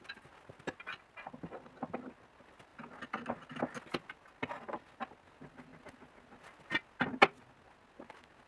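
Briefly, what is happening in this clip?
Hardwood shelf parts knocking, rattling and scraping against each other as they are fitted together.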